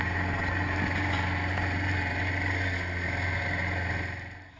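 Outboard motor of an inflatable dive boat running steadily at speed: a low, even drone under the rush of wind and water. It drops away near the end.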